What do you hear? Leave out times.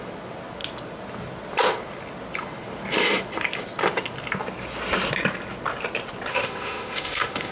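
A man biting into and chewing a double bulgogi burger: soft crunches and wet mouth smacks, some sharp, scattered irregularly.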